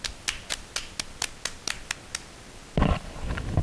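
Hand claps in a steady rhythm, about four a second, fading out after about two and a half seconds. A sudden louder thump follows about three seconds in.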